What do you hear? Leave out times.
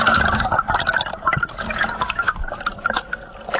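Water sloshing and gurgling. Scattered clicks come first.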